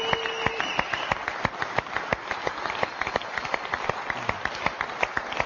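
Studio audience applauding, a dense patter of many hands clapping.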